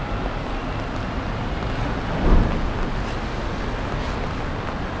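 City street ambience in the rain: a steady wash of traffic and rain noise, with a brief low thump about two seconds in.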